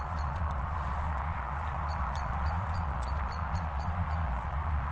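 Wood fire burning in a Bush Box folding metal stove, crackling with small irregular pops over a steady rushing hiss.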